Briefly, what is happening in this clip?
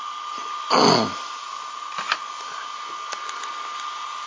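VCR deck of a Philips DVD755VR combo, cover off, playing a VHS cassette: a steady whir with a high whine from the spinning head drum and tape transport.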